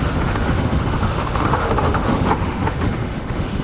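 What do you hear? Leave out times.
Wind buffeting the microphone over the crunch of knobby Maxxis mountain bike tyres rolling down dirt and loose rock, with small knocks and clatters from the bike over the rough ground.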